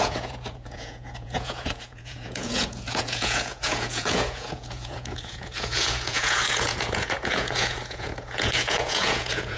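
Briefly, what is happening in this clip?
A thin cardboard trading-card box being torn open by hand, with cardboard tearing, crinkling and handling clicks. It starts as scattered small rustles and snaps.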